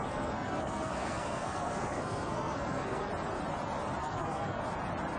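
Snowstorm wind blowing steadily, a dense rushing noise heaviest in the low and middle range, with no separate gusts or knocks standing out.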